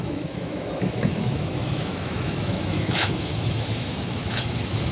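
Steady outdoor background noise, a low rumble and hiss, with two short sharp clicks about three and four and a half seconds in.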